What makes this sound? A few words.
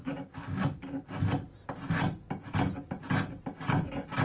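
spokeshave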